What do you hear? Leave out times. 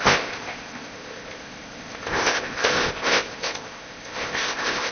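Plastic poly mailer bag rustling and crinkling as it is handled and turned over.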